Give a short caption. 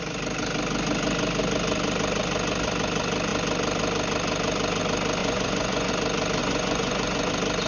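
Toyota HiAce Grandia's 1KD common-rail diesel engine started with its oil freshly dosed with F2R additive.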